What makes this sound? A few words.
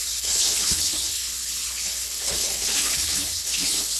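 water tap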